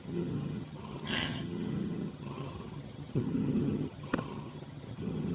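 Grey domestic cat purring loudly and deeply, the purr swelling in four stretches of under a second each with each breath. A single sharp click about two-thirds of the way through.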